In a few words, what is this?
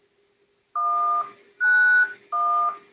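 phone keypad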